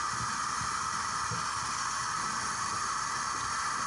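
A steady, even hiss with no other distinct sound.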